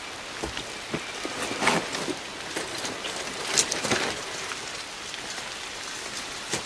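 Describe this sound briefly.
Steady hiss of rain, with scattered short knocks and clinks.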